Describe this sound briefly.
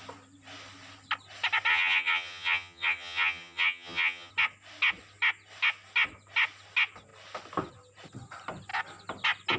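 A caged cucak jenggot (grey-cheeked bulbul) calling in four bouts of quick, sharp repeated notes, with short pauses between bouts. It is a young untrained bird that has just begun to call regularly.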